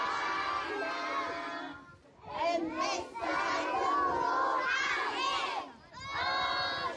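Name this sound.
children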